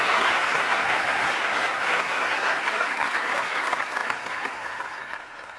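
Studio audience applauding, loud at first and dying away gradually toward the end.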